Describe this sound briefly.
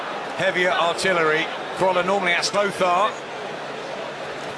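Men talking, heard as broadcast boxing commentary over a steady arena crowd noise, with a scatter of short sharp slaps and thuds through it.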